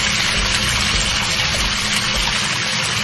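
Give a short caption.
Water running steadily from a tap into a bathtub, heard as an even hiss.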